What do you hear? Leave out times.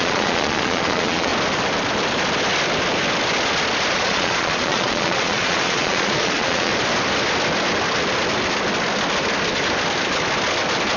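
Long strings of firecrackers going off without a break: a dense, continuous crackle, loud enough to nearly overload the recording.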